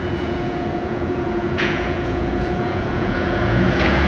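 Factory roller machinery running with a steady drone and hum. A sudden hiss starts about two seconds in.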